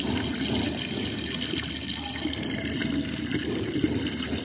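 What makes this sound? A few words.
draining water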